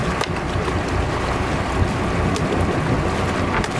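Wind buffeting the microphone over the steady drone of a boat's engine and water washing against the hull, with a few sharp knocks as a gaffed mahi-mahi is hauled up the side.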